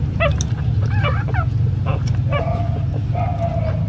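Newborn puppies squeaking and whimpering while jostling to nurse at their mother: a run of short, high calls, some sliding up and down in pitch, over a steady low hum.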